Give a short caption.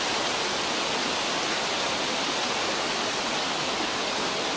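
Steady, even hiss with no distinct events in it, starting abruptly after a brief gap of silence.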